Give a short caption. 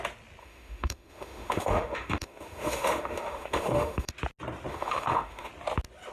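Plastic snack packs crinkling and clicking as they are handled and stacked into a clear plastic organizer bin, with irregular rustling and sharp plastic clicks throughout.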